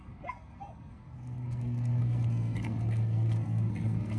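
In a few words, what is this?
dog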